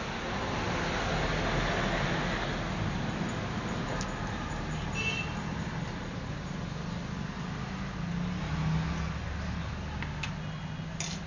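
Steady road-traffic rumble and hiss, with a few light metal clicks as the brushes and brush springs are pulled from a 24 V starter motor's brush holder.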